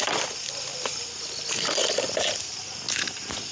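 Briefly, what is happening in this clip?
Irregular rustling and brushing of leafy plant stems with a few sharp clicks, as a cat and the camera push through potted plants.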